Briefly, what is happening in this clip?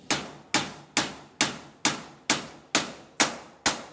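Claw hammer striking repeatedly overhead while a steel trellis door is fitted into its doorway.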